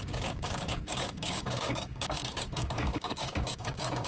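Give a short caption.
Ratchet wrench clicking rapidly and without a break while a subframe bolt is tightened to draw a new rubber subframe bushing up into the subframe.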